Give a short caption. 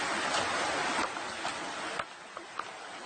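Steady outdoor hiss with a few short, sharp clicks.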